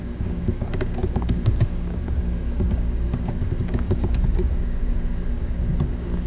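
Typing on a computer keyboard: a run of faint keystrokes, most of them in the first few seconds and one more near the end, over a low steady hum.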